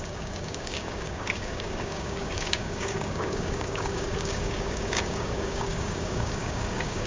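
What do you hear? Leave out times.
Just-boiled water pouring in a steady stream from an electric kettle into a plastic microwave noodle bowl over dry instant noodles. The splashing trickle grows slightly louder as the bowl fills, with a few faint ticks.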